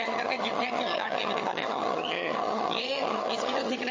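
Electric potato chip slicing machine running with a steady motor hum, under people's voices talking.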